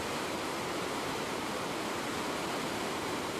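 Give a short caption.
A river in flood pouring over a concrete weir and churning in the rapids below: a loud, steady rush of water with no let-up.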